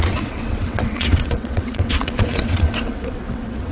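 Poker chips clicking against each other in quick, irregular taps, as players handle and riffle their chip stacks at the table.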